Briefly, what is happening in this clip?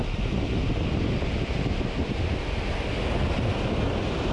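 Sea waves washing and breaking against a concrete jetty in several surges, with wind buffeting the microphone.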